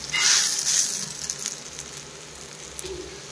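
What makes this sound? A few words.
frying food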